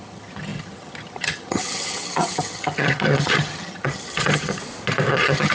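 Handling noise from a 1/5-scale plastic RC truck chassis being moved and lifted on a workbench: a run of light clicks and knocks with rubbing, starting about one and a half seconds in.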